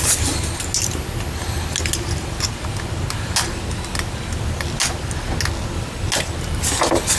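Scattered light clicks and taps of small plastic and metal parts as the partly stripped Nikon Coolpix AW110 camera body is handled. The clearest clicks come about three and a half, five and six seconds in, with a quick few near the end.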